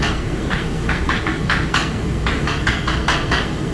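Chalk tapping and scratching on a blackboard as words and a structure are written: a quick, irregular run of short strokes, over a steady low room hum.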